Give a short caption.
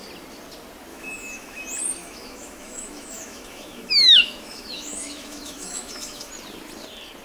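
Band-tailed manakin giving loud, quick downslurred calls, five in all, two of them close together, over a steady background of fainter chirps and whistles from other forest birds.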